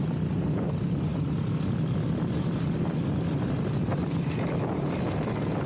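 Honda CRF-X dirt bike's single-cylinder four-stroke engine running steadily while riding, a continuous low drone with no change in pace.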